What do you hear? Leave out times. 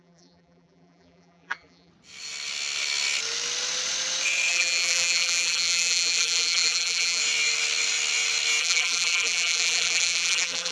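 A few small clicks.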